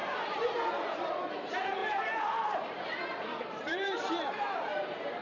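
Many voices of spectators and corner shouting and talking over one another at once, a loud steady chatter with no single clear speaker.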